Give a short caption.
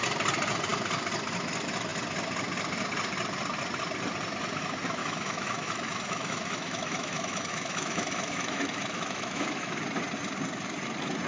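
A diesel-hauled passenger train pulling away past the listener.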